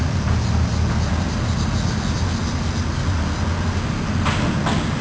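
Steady low machine-like rumble, with two short hissing strokes about four and a half seconds in.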